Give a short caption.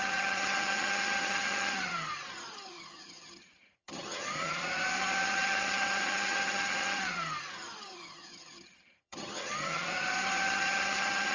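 Electric countertop blender motor switched on and off over and over.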